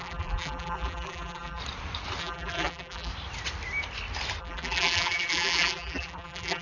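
Steady patter of rain falling on a garden, with a low rumble of wind or handling on the phone's microphone and scattered light clicks; the noise grows louder for about a second, some four and a half seconds in.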